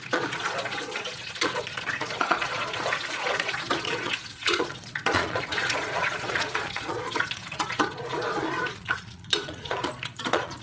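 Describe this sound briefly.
Whole spices frying in hot oil in an aluminium pot, a continuous sizzle as they brown. A slotted spatula stirs them, scraping and clinking against the pot.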